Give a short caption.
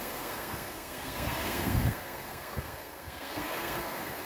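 Air rowing machine's fan flywheel whooshing with each stroke.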